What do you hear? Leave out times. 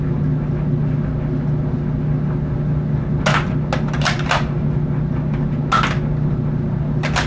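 Nerf blaster firing foam darts into a plasterboard wall.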